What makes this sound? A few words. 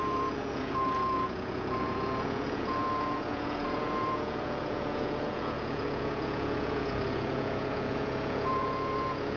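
telehandler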